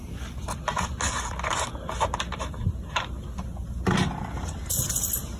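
Handling clatter of a plastic drain-cleaner bottle: a scatter of light clicks and knocks, a loud thump about four seconds in as it is set down, and a brief hiss near the end.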